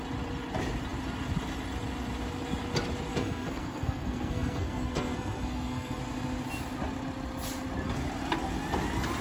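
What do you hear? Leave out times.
Mack LR garbage truck's diesel engine running with a steady hydraulic whine while the Labrie Automizer side-loader arm works the carts. Sharp air-brake hisses come now and then.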